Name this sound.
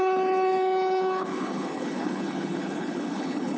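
train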